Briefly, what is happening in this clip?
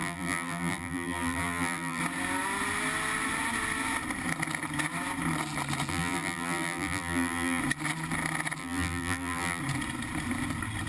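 BMW E36 318is four-cylinder engine at racing revs, heard from inside the stripped race car's cabin, its pitch climbing and dropping again and again as the driver accelerates and lifts off around the dirt track.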